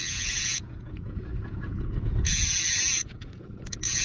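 Fishing reel's ratchet clicker buzzing in three bursts as line is pulled off the reel, over the low rumble of the boat's engine.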